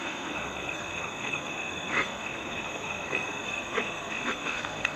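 Night insect chorus trilling steadily at three high pitches, with faint scattered scuffs and ticks of collared peccaries stepping over dry, stony ground.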